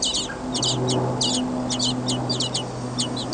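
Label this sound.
nestling bird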